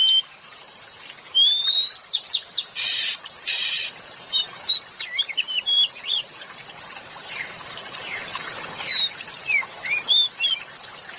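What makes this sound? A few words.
birdsong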